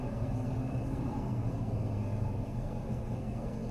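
A car's engine and tyre noise heard from inside the cabin while driving at around 25–30 mph: a steady low hum over road noise.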